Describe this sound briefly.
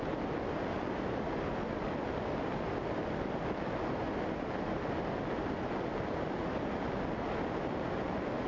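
Steady rushing airflow noise of a Skyshadow S800 FPV flying wing in cruise, picked up by its onboard camera as air streams past the airframe. It is loud and even, with no change in pitch or level.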